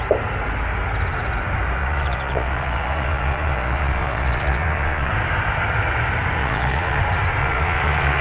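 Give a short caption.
Gulfstream G650ER's twin Rolls-Royce BR725 turbofans running at low power as the business jet taxis after landing: a steady jet hiss and whine over a low rumble, growing gradually louder as it approaches. A few short sharp clicks stand out.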